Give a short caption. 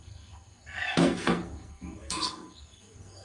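People eating at a meal.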